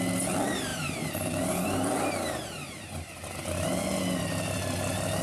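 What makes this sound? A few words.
car engine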